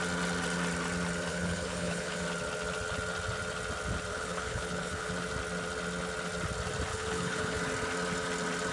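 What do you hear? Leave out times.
Porsche Cayenne Turbo (957) 4.8-litre twin-turbo V8 idling steadily with a quick, regular ticking from the engine, which the owner fears may be piston slap.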